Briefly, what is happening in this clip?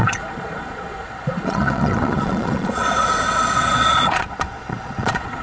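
Scuba diver breathing through a regulator underwater: a bubbling exhalation.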